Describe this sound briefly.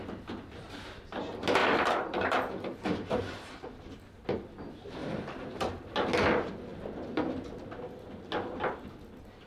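Foosball being played: the ball and the rod-mounted players knock and clatter against each other and the table walls in scattered bursts of sharp hits with short lulls between.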